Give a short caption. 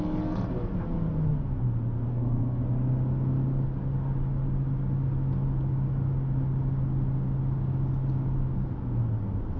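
Cabin sound of a Chery Tiggo 8 Pro Max SUV on the move: a steady engine hum with tyre and road noise.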